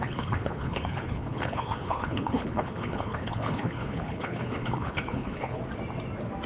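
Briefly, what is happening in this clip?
Laekenois (Belgian Shepherd) puppies and an adult dog at play over a soft toy: a run of small scuffling, mouthing and clicking noises.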